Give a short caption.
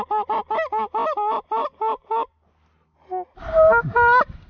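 Canada geese honking.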